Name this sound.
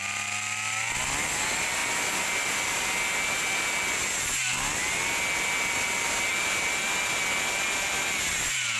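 brush cutter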